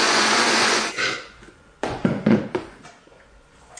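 A countertop blender running at full speed, blending ice and oats into a protein shake, cuts off about a second in. A few short knocks and handling sounds follow.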